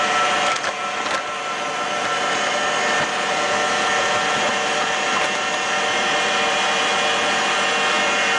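Stand mixer motor running steadily, a whirr with a constant whine, whipping a gelatin mixture. It dips briefly about half a second in, with a couple of clicks.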